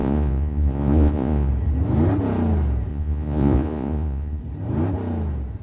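An engine revving up and dropping back again and again, about once every second and a quarter, over a steady low rumble. The revving dies away near the end.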